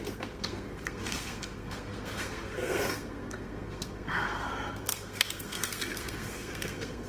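Wet sucking and slurping at a raw-marinated tiger prawn's head, with scattered sharp clicks and crackles as the shell is pulled apart. There are two longer slurps, about two and a half and four seconds in.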